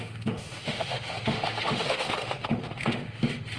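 Sand sliding and pouring out of a plastic toy dump truck's tipping bed, with irregular scrapes, clicks and rattles of hard plastic on sand.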